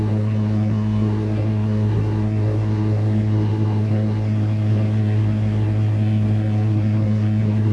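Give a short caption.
Steady, deep drone of a light aircraft's engine and propeller heard inside the cabin in cruise flight.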